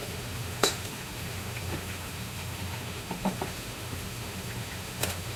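A ladle clicks lightly against a steel plate a few times, a sharp click about a second in and softer ones later, over a low steady hiss, as portions of boiled rice vermicelli are set on the plate.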